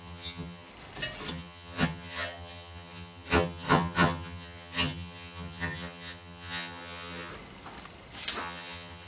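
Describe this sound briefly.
Metal clinks, knocks and scrapes as an Opel Corsa D brake caliper is worked by hand back over new brake pads and disc. The knocks are scattered and irregular.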